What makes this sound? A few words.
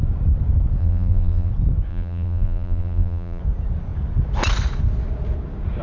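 golf driver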